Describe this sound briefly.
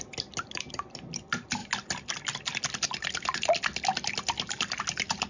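Small wire whisk beating raw eggs and sugar in a glass bowl: rapid clinking of the wires against the glass with a wet, sloshing liquid sound.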